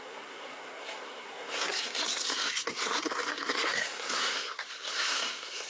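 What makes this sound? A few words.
gear rustling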